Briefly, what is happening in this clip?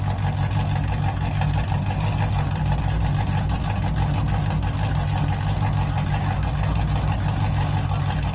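Chrysler 300C's 5.7 Hemi V8 with a freshly installed stage 2 Comp Cams camshaft, long-tube headers and mid-pipes, idling steadily through the exhaust.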